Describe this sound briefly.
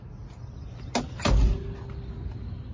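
A classic Porsche 911 Targa's door being shut.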